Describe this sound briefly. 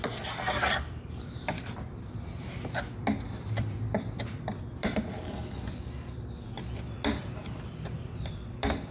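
Metal putty knife scraping and tapping on a wooden window sash while pressing glazing putty into the meeting-rail groove: irregular sharp clicks.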